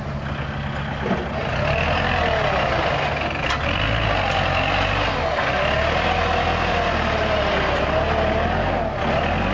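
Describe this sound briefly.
Kubota L4708 tractor's four-cylinder diesel engine running under load as its front blade pushes soil and grass. The engine note shifts up and down several times, with a whine above it that wavers in pitch.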